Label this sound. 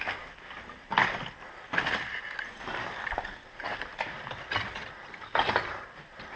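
footsteps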